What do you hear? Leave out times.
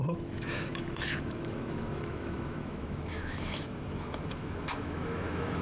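A man eating noodles with chopsticks.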